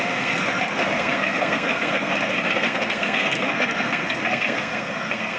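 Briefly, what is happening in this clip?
Caterpillar D7H Series II crawler dozer's turbocharged six-cylinder diesel running as the machine drives and turns on its tracks.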